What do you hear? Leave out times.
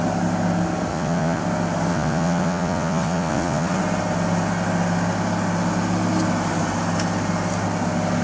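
Komatsu hydraulic excavator's diesel engine running steadily under working load while it digs.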